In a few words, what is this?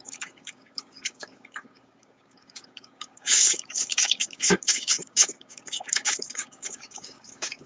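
noodle slurping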